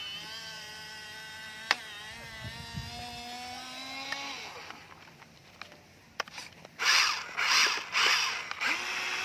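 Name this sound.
toy excavator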